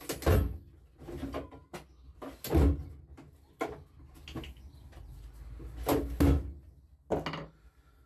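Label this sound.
hand tools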